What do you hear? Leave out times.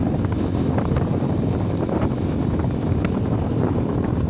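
Motorcycle engine running steadily while riding, with wind noise on the microphone.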